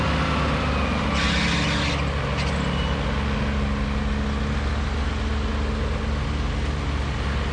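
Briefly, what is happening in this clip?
Vintage Euclid rock truck's diesel engine running as the truck moves slowly past, its pitch rising and falling a couple of times as it is revved.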